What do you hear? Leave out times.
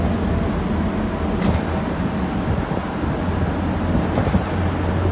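Open-air trolley bus running, heard from inside on the passenger benches.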